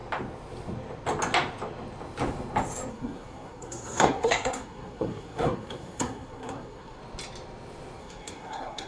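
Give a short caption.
Tongue-and-groove pliers gripping and turning the brass stems of an old three-handle tub and shower valve to unscrew them: bursts of metal clicking and scraping.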